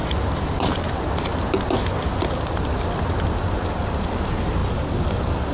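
Steady low street hum with a few sharp clicks in the first two and a half seconds, the loudest near two seconds in, from tongs working food on a hot dog cart's grill.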